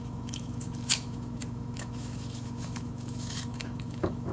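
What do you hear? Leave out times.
Handling and chewing of a pastry wrapped in paper: faint crinkles and small mouth clicks.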